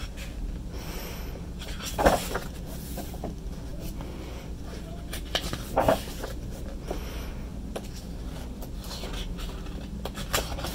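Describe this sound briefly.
Pages of a large art book turned by hand.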